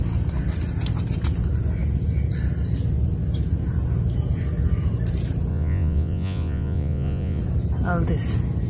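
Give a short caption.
A steady low rumble throughout, with a few short splashes and rustles as fish are worked out of a nylon gill net by hand on weed-covered water.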